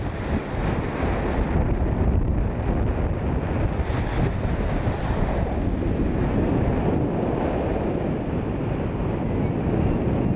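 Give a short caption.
Airflow of paraglider flight buffeting the camera microphone.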